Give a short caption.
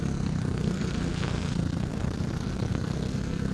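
Racing kart engine running steadily at speed, heard from the onboard camera on the kart.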